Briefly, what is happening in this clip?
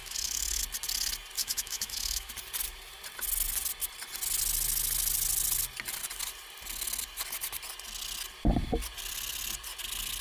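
Sandpaper rubbed by hand over a wooden pattern in repeated strokes, a hissing scrape that comes and goes.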